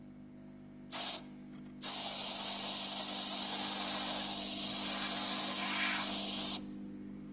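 GAAHLERI Mobius airbrush spraying gloss black lacquer at 0.12 MPa: a short burst of hiss about a second in, then a steady hiss for about five seconds that cuts off sharply near the end.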